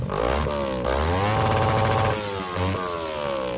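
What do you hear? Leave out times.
Kawasaki Ninja 250's parallel-twin engine through a Yoshimura aftermarket exhaust, revved repeatedly with the bike standing still. The pitch rises and falls sharply with each throttle blip, and the engine settles to a steady idle between bursts of revving.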